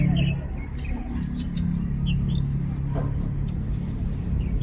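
A steady low mechanical hum, like a motor running, with a few faint high chirps over it.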